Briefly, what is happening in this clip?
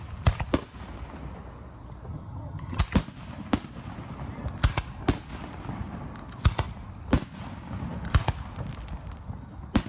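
Aerial fireworks display.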